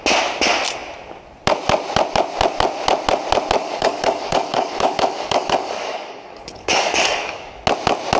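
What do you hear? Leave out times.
Rapid pistol fire from an STI open-division race gun in .38 Super with a compensator.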